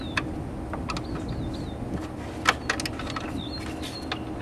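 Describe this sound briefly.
Hand ratchet clicking in short irregular runs as the intake manifold bolts on a Chrysler 3.5 V6 are tightened back down, over a steady background hum.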